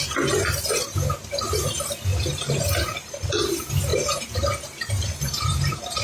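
Wooden spatula stirring chopped papaya and chicken in a nonstick frying pan, with wet, sticky sounds and light clicks of the spatula against the pan. A low pulsing runs underneath at about two beats a second.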